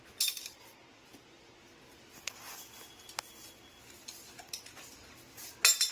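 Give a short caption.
A thin metal rod scraping and clinking inside the body of an old Cera bathroom diverter as a jammed blockage is poked out of it.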